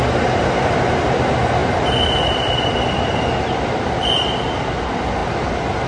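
Electric commuter train pulling out of an underground station platform and running away down the line, its steady running noise slowly easing. Two short high-pitched squeals come about halfway through.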